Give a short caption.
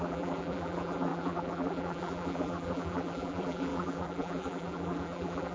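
Steady wash of waves and rippling water at the river mouth, even and unbroken, with no distinct bird calls.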